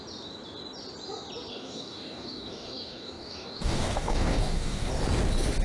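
Small birds chirping, a quick run of short falling calls over quiet outdoor ambience. About three and a half seconds in, this switches abruptly to a louder steady outdoor rush with a low rumble.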